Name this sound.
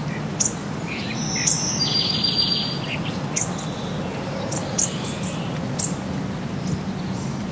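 bird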